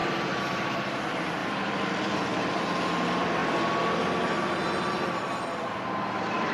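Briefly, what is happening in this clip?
End-cab diesel switcher locomotive running hard under load as it moves a string of rail cars, a steady engine drone with a high whine above it. The wheels and cars roll along the rails with it.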